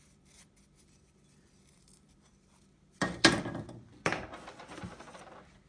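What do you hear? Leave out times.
Rusty metal saw-handle hardware (bolts, nuts and a handle bracket) being handled and set down on a workbench.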